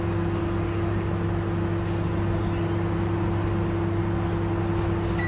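Kenwood microwave oven running on combined grill and convection mode, its fan and turntable motor humming steadily. Near the end the hum cuts off as the timer reaches zero and the end-of-cycle beep starts.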